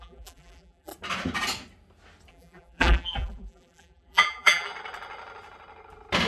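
Kitchen dishes being handled: a wooden cutting board knocks on the counter, then a ceramic plate is set down with two sharp clinks and rings on briefly. A short scuffing noise comes near the end.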